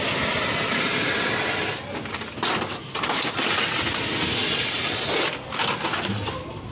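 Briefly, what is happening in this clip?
Foil-faced rubber-sponge sound-deadening sheet crinkling as it is handled and pressed by hand onto a car's bare steel roof panel. Irregular taps and clicks run throughout.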